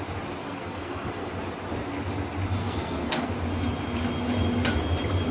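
Papdi deep-frying in hot oil in a kadai, a steady sizzle over a low hum. A wire-mesh skimmer clicks against the pan twice in the second half as the crisps are turned.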